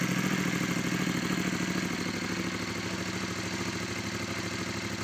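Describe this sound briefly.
Aprilia Caponord 1200's 1197 cc 90-degree V-twin with an Arrow titanium exhaust starting.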